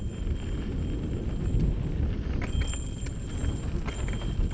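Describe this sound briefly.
Mountain bike riding down a dirt singletrack: wind rushing on the microphone, tyres rolling over dirt and the bike rattling and clattering over bumps.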